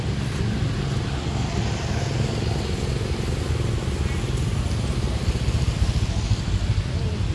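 A steady low rumble with no distinct events.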